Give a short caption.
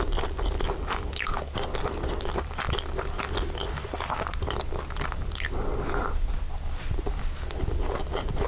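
Close-miked biting and chewing of cheese pizza crust: a dense run of crisp crunches and sharp mouth clicks.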